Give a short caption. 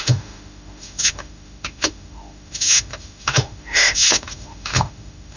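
Pokémon trading cards sliding against one another as they are flipped one by one from the front of a hand-held stack to the back.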